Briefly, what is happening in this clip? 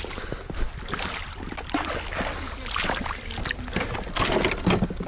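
Shallow seawater sloshing and trickling among rocks and rock pools.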